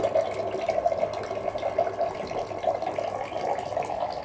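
Thin stream of water from a rechargeable electric carboy pump pouring steadily into a nearly full glass jug, with the pump's small motor running softly. The jug is close to the level at which the pump shuts itself off.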